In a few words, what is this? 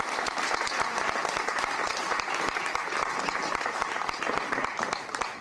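applause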